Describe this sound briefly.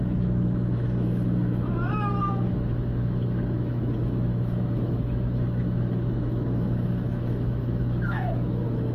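Steady low hum of reef-aquarium pumps and filtration running.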